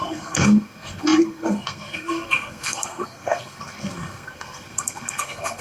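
Computer keyboard and mouse clicking: scattered irregular taps, with one louder knock about half a second in.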